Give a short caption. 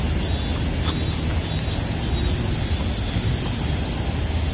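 A steady, high-pitched chorus of cicadas, unbroken throughout.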